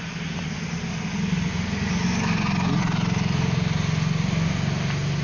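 A motor vehicle's engine running as it goes by: a low hum that swells to its loudest about two and a half seconds in, then eases off.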